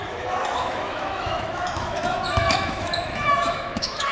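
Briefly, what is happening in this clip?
A basketball bouncing on a hardwood gym floor as it is dribbled, with sharp repeated knocks and indistinct shouting voices of players and spectators echoing in the gym.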